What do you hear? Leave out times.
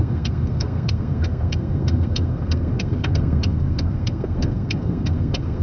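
Inside a car cabin: a steady engine and tyre rumble while the car turns through an intersection.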